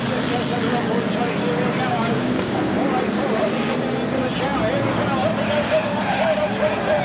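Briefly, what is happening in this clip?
Several BriSCA F1 stock cars' big V8 engines racing round the track: a continuous loud wash of engine notes rising and falling as the cars pass, with scattered sharp clicks.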